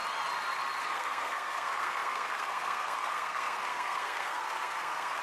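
Large arena audience applauding steadily, with a high whistle from the crowd in the first second.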